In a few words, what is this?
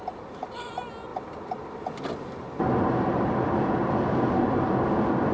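turn signal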